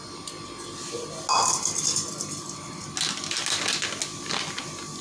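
A sharp clink against a stainless steel mixing bowl about a second in, then a cluster of lighter clicks and taps from about two and a half to four and a half seconds in, while spices are added over fish pieces in the bowl.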